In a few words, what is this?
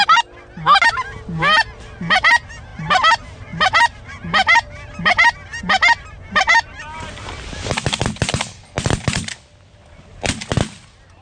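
geese and shotgun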